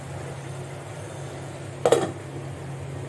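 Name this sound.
frying food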